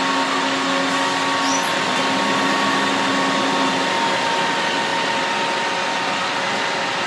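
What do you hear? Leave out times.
Steady mechanical drone of idling work trucks at a utility job, an even hum with a few faint steady whines running through it.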